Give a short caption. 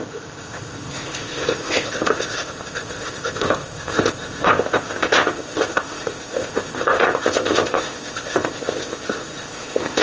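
A fingertip rubbing and scratching across a sheet of paper laid over a metal engine part, with the paper rustling and shifting in short strokes.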